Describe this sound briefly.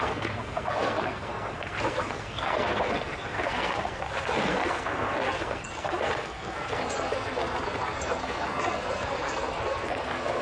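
Creek water running over rocks in a shallow riffle, babbling with uneven gurgles and splashes.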